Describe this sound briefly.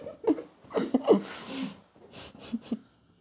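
Two boys stifling laughter with their mouths full of cookie: giggles, snorts and breathy bursts through the nose.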